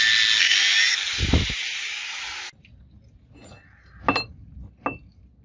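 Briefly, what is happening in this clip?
Angle grinder with a cutting disc slicing into a hardened 52100 steel bearing race.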